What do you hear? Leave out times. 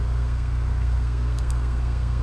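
Computer mouse clicks.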